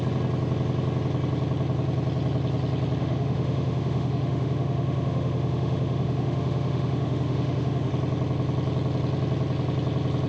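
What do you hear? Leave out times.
A 1971 Pontiac 455 V8 with a two-barrel carburettor and points ignition idling steadily through its single exhaust as it warms up after a cold start.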